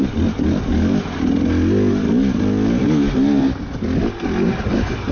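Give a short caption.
Dirt bike engine being ridden over rough trail, revving up and down again and again, its pitch rising and falling with the throttle.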